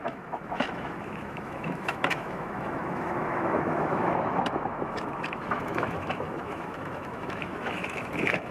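Bixi bike-share bicycle rolling along an asphalt street, heard from a camera mounted by its front wheel: steady tyre-and-road noise with frequent clicks and rattles from the bike, swelling a little around the middle.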